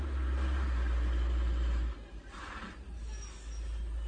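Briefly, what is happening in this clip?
A Hino flatbed lorry's diesel engine working hard as the lorry crawls around a rough, muddy bend.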